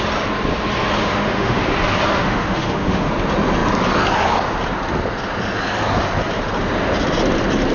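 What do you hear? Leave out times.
Historic tram running along its track: a steady rumble of steel wheels on the rails, with now and then a sharp click from the rail joints.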